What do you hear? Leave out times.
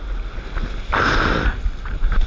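Wind buffeting the action-camera microphone and sea water rushing and splashing as a kitesurfer rides across the waves.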